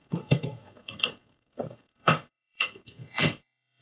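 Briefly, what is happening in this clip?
Irregular light clicks and taps of fingers handling a small circuit board and its 40-pin header in a board-holder clamp, about ten in all.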